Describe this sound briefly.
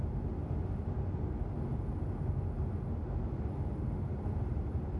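Steady low rumble of a car's tyres and engine heard from inside the cabin while cruising on a dual carriageway, with a faint steady hum and no changes in pace.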